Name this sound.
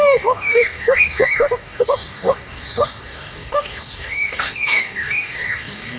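bird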